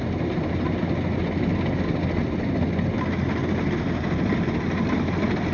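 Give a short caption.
A Kubota rice combine harvester running steadily under load as it cuts and threshes rice.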